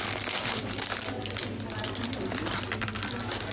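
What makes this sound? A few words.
plastic bag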